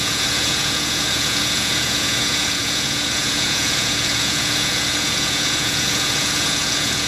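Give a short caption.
The Packard Merlin V12 of a P-51D Mustang running steadily in flight, heard from inside the cockpit.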